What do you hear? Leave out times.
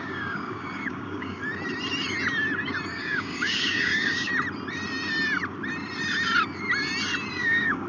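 Downy peregrine falcon chicks begging while an adult feeds them.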